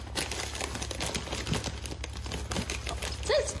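Plastic packaging of frozen food crinkling and rustling in irregular crackles as bags and boxes are handled and shifted in a chest freezer.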